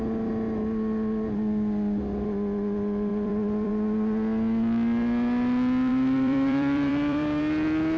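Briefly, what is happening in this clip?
Yamaha YZF-R6 inline-four engine through an SC-Project aftermarket exhaust, under way. The revs climb and drop with several quick upshifts.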